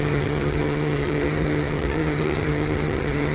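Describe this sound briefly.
Syma X5C quadcopter's four small brushed motors and propellers whining steadily, close to its own onboard camera's microphone. Several pitches waver up and down together as the motor speeds change in flight.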